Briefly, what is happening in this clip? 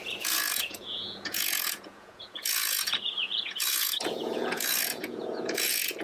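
Socket ratchet turning the screw of a ball joint press.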